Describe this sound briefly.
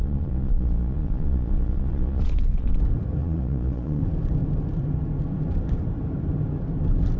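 Low, steady rumble of a car on the move, heard from inside the cabin.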